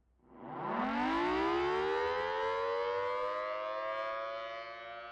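Federal Signal Thunderbolt rotating outdoor warning siren starting up during a tornado siren test. About half a second in it winds up from silence, its pitch rising quickly before settling into a steady, loud wail with several tones. Near the end it grows a little quieter as the rotating horn turns away.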